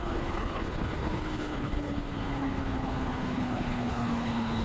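Honda CB1000R's inline-four engine running at road speed, its pitch falling slowly and steadily, over heavy wind rush on the microphone.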